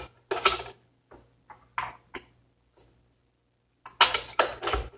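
Plastic parts of a disassembled Nespresso Vertuo Next coffee machine clicking and scraping as they are handled: a few short knocks early on, then a denser run of clicks and rubs about four seconds in.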